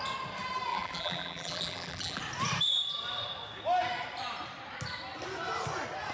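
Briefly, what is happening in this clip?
Basketball bouncing on a hardwood gym floor during play, with voices echoing in a large indoor gym.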